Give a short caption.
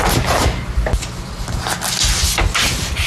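Paper cut-outs and journal pages being handled on a craft table: scattered rustles with a few light taps and clicks.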